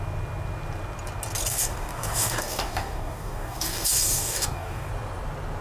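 Oil dipstick being pulled from its tube and wiped with a rag under the hood: a few short scrapes and light clinks, the loudest about three and a half seconds in, over a low steady hum.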